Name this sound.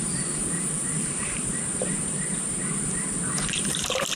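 rustling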